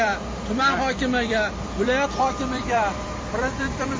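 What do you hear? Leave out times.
A man talking over the steady engine drone of a Volvo ABG6870 asphalt paver working nearby.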